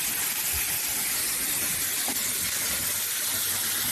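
Diced bell peppers, peas and onion sizzling steadily in hot oil in a frying pan as they are stirred with a wooden spatula, with a couple of faint scrapes of the spatula against the pan.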